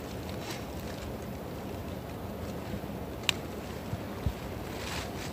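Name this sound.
digging by hand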